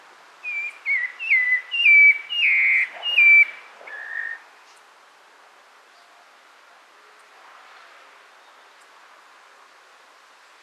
Sound effects > Animals
BIRD SINGS / PAJARO CANTANDO
PAJARO CANTANDO. GRABADO UNA TARDE DE VERANO EN ARGUELLO, CORDOBA, ARGENTINA. SE USO UN MKH416 Y ROLAND R26 -------------------------------------------------------------------------------------------------------------------------- SINGING BIRD. RECORDED ONE SUMMER AFTERNOON IN ARGUELLO, CORDOBA, ARGENTINA. USING AN MKH416 AND ROLAND R26